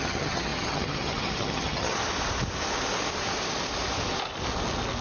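Water rushing from a fire truck's Rosenbauer roof turret and pouring over the cab's windshield, a steady loud spray.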